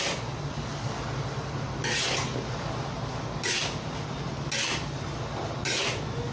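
Metal spatula scraping and knocking against a large aluminium wok as a big batch of fried rice is stirred and turned, about six or seven strokes a little over a second apart.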